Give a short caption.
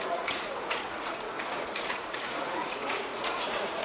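Indistinct murmur of people's voices, with irregular sharp clicks and taps scattered throughout.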